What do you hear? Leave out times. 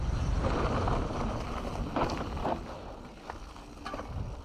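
Wind rushing over an action camera's microphone with tyre noise on a dirt trail, and clattering knocks from a Canyon Torque mountain bike riding downhill over rough ground.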